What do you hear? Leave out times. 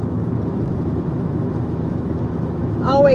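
Steady road and engine noise inside a moving car's cabin.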